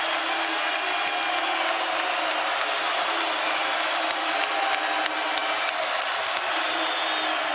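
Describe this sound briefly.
Arena crowd noise during live college basketball play: a steady din of the crowd, with short sneaker squeaks on the hardwood and scattered sharp knocks of the ball.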